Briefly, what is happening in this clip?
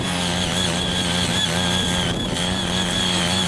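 Small engine of a mini foldable cultivator running steadily under load, its rotary tines deep-tilling soil, the note wavering slightly as the load varies.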